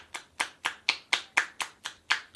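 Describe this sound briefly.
Massage percussion: the therapist's hands strike the client's shoulder and arm in quick tapping strokes, each a sharp pop.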